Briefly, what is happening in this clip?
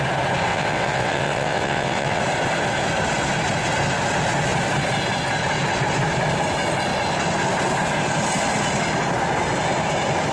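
Freight train hauled by a VL80T electric locomotive passing close by, its wagons' wheels rolling steadily over the rails.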